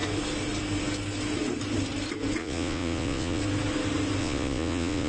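Single-shaft battery shredder running: a loud, even mechanical hum with a low drone and a higher steady tone underneath.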